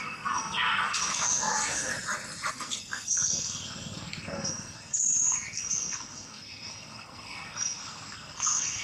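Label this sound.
bird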